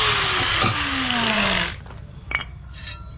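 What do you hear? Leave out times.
An electric abrasive power tool worked against metal or wood in two spells.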